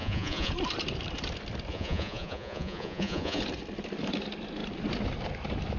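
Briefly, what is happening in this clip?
Giant Trance full-suspension mountain bike riding over a rocky, rooty dirt trail: tyres crunching on dirt and rock, with frequent irregular clattering knocks and rattles from the bike.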